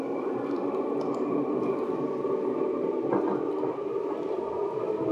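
Seibu 10000 series electric train running: a steady rumble of wheels on rail under a hum of several steady tones from the running gear, with a brief click about three and a half seconds in.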